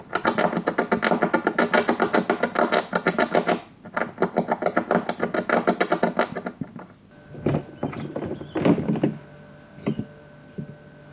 Rats Gnawing, Scratching, Squeaking and Scuttling
Rats scratching and gnawing on the wooden joists in my ceiling. They are also heard scuttling and squeaking. Recorded using a Sony PCM D100 using the built-in microphones.
I made this recording to prove to my landlord that there was a problem with rats in the house.
gnawing, rats, rodents, scratches, scratching, scuttling, squeaking